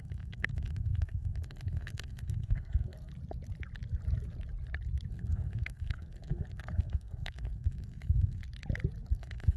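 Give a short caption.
Sound recorded underwater by a submerged camera: a steady, muffled low rumble of water moving, with scattered sharp clicks and crackles throughout.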